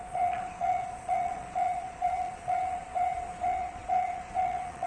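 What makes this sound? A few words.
crossing bell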